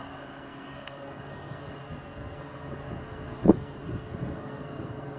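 Traxxas T-Maxx 2.5 RC truck's small two-stroke nitro engine running steadily far off as the truck drives away, a faint, even whine. A brief low thump just under three and a half seconds in.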